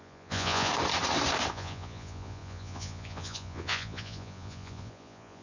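Ketchup packet crinkling as it is torn open and squeezed, loudest for about a second near the start, then a few small crackles and clicks.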